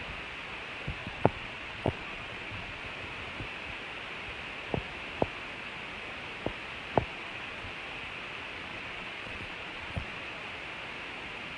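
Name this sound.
knocks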